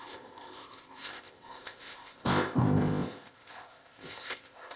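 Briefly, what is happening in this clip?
Paper rustling and handling as folded paper booklets are taken out and opened.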